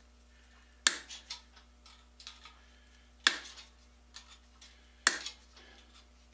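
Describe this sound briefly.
Steel wire rack being clipped to size and handled.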